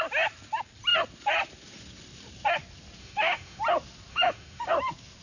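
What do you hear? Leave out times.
Hunting beagles giving tongue: about a dozen short, high barks in two quick runs.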